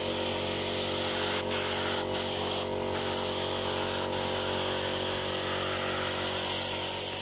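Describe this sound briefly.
Steady mechanical hum made of several steady tones.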